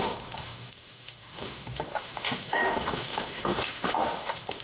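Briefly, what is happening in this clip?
Hands mixing raw seasoned beef ribs with flour in a glass bowl: wet squishing and slapping of the meat, with irregular clicks and knocks against the glass.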